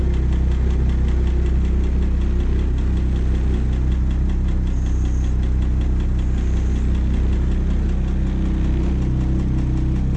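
International DT466 inline-six diesel idling steadily with an even, rapid diesel clatter, heard from inside the bus's cab. The engine is warming up after a cold start at about 35 degrees.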